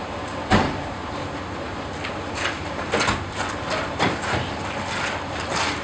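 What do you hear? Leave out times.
Scattered clicks and knocks as an SUV's side door is opened, over a steady background hiss.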